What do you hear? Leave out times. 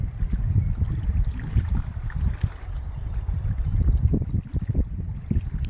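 Wind buffeting the microphone in uneven gusts, over small waves lapping against the stony shore of a reservoir.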